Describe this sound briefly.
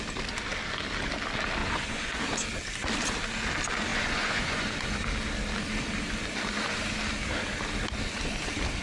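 Mountain bike riding over a rough rocky trail: tyres rolling and crunching over rock, with frequent sharp knocks and rattles from the bike and a steady rumble.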